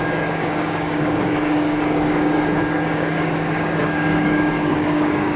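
Steady mechanical hum with a constant low tone inside a lift car, from the lift's machinery running.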